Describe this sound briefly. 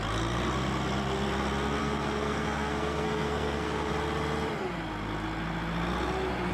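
Kubota M6040SU tractor's diesel engine working under load, pulling a trailer of rice sacks through soft, muddy paddy.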